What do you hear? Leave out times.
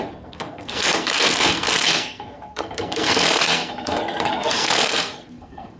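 Metal clutch parts clanking as they are set on a flywheel.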